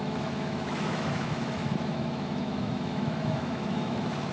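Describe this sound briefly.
Amphibious catamaran's engine running steadily as the boat drives on its wheels up a shingle beach.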